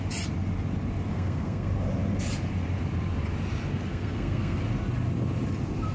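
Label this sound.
car engine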